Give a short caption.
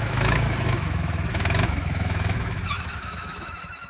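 Small gasoline engine swapped into a golf cart, running loud with repeated surges in revs.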